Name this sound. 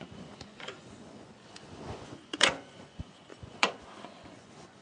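metal tool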